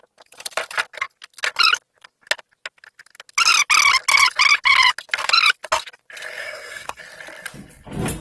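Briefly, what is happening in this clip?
Short bursts of high squeaky chirping that come and go, with silent gaps between them.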